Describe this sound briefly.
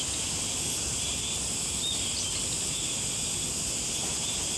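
Summer insect chorus: a steady high-pitched drone.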